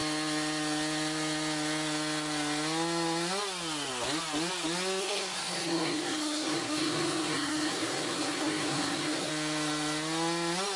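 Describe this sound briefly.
Stihl MS260 two-stroke chainsaw running at full throttle while cutting through a log. Its engine note dips briefly and recovers several times as the chain works in the cut.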